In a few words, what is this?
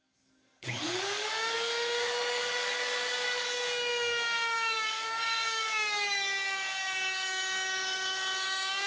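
trim router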